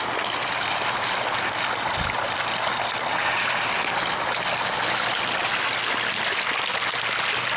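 Stone column bubbler fountain running steadily: water wells out of the top, trickles down the stone faces and splashes onto a bed of pebbles.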